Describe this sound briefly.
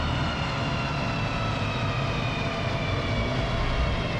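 2015 Audi S3's turbocharged 2.0-litre four-cylinder pulling hard through the gears from a standing start on an all-wheel-drive chassis dyno.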